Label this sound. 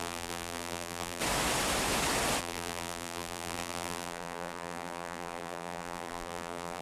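stream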